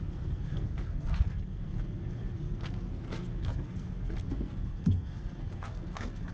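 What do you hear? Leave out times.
Irregular knocks and taps around a small fishing boat over a steady low hum.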